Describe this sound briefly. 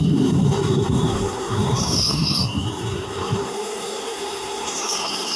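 Dremel rotary tool carving wood: a steady high whine that sags in pitch and recovers again and again as the bit bears into the wood.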